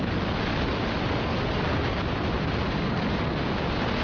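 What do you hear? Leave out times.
Wind buffeting the microphone of a vehicle moving at speed, with engine and road noise beneath, a steady loud rush.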